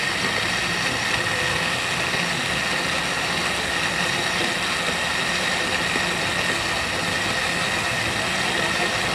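Electric countertop blender running, its motor giving a steady high whine over the rush of a smoothie churning in the plastic jug.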